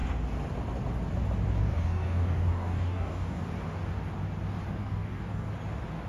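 A vehicle engine's low, steady hum that grows loudest about one and a half seconds in and then slowly fades away.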